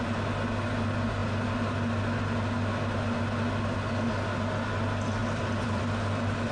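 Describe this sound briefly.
Battered rice balls deep-frying in hot oil in a pan, a steady sizzle and bubbling over a steady low hum.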